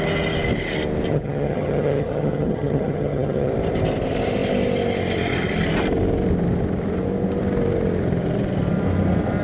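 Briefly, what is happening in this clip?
Go-kart engine running with its pitch wandering up and down as the kart slows: the throttle linkage has broken, so the engine no longer answers the throttle.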